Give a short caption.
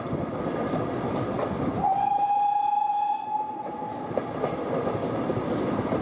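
Steady rolling and rattling of a heritage train carriage heard from an open window, wheels clicking over the rail joints.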